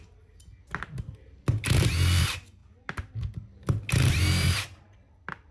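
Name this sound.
cordless drill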